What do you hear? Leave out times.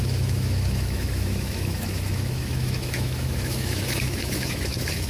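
Masala sizzling as it fries in a brass pot over an open flame, with scattered crackles and clicks and a steady low rumble underneath.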